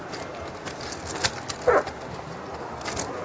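Casino poker chips clicking against each other in irregular short clicks, as a player handles his chip stacks at the table. About one and a half seconds in, a brief voice-like sound falling in pitch is the loudest moment.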